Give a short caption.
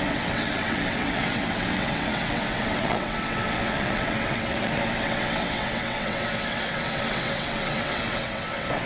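Carriage-fed circular sawing machine running steadily, its spinning saw blade and drive giving a continuous mechanical noise with several steady hums and whines.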